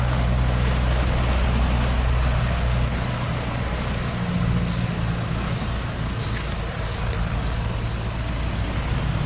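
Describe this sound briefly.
A motor vehicle passing by.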